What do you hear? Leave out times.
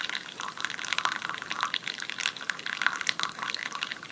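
Coffee trickling in a thin stream into a cup.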